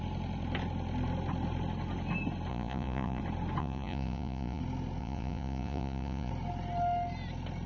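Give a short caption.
Diesel engines of a JCB 3DX backhoe loader and a Sonalika tractor running steadily, with a few scattered knocks as the backhoe bucket dumps pond mud into the tractor's trolley.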